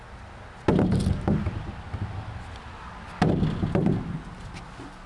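A heavy rock of about three pounds knocked down onto wooden table boards: two loud knocks, each followed about half a second later by a lighter one, the second pair coming about two and a half seconds after the first.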